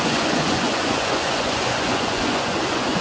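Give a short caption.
Mountain creek rapids rushing over rocks.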